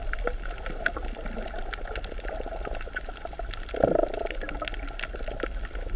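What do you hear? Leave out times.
Water heard underwater at a coral reef: a steady low rumble, irregular swells of water noise, and a constant scatter of sharp clicks and crackles.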